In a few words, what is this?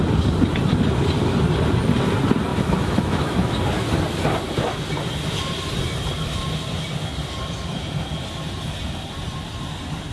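train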